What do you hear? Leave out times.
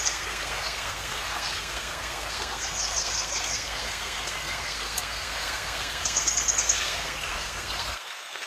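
Water rushing steadily along a narrow irrigation channel.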